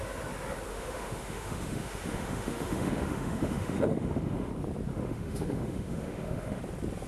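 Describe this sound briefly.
Wind buffeting the microphone over the wash of sea waves, a steady rushing noise.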